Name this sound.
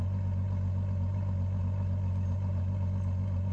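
car exhaust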